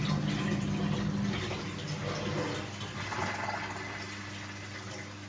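Miele G 4203 SC dishwasher running a wash cycle: a low machine hum with water splashing and dripping inside the tub. About one and a half seconds in, the deeper part of the hum fades and the sound grows quieter, leaving a lower steady hum.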